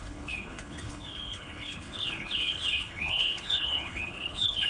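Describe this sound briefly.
Small birds chirping in short repeated phrases.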